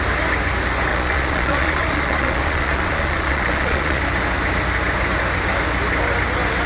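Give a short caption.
A vehicle engine idling steadily with a low, even hum.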